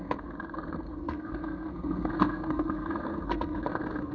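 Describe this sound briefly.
A vehicle's engine running steadily while travelling along a road, a constant hum with frequent small knocks and rattles.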